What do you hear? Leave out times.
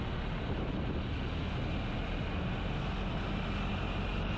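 Steady motor-vehicle drone: engine and road noise that stays low and even throughout.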